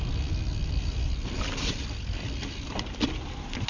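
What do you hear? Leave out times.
Wind buffeting a GoPro's microphone as a 2018 Intense Carbine 29er mountain bike rolls fast down a rocky dirt trail. Tyres crunch over the ground and the bike gives scattered sharp clicks and rattles over bumps.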